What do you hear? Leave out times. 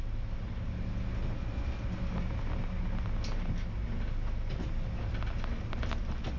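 Bus driving on winter city roads: its engine running steadily under heavy road noise, with scattered light rattles and clicks throughout.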